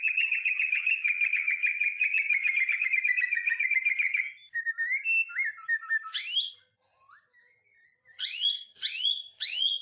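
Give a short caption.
White-rumped shama singing. It opens with a run of sharp whistled notes that sweep downward, and some lower warbling.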